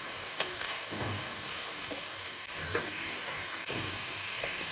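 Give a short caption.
Sliced onions frying in hot oil in a pan. Sharp cutting clicks come first, as onions are sliced on a curved blade.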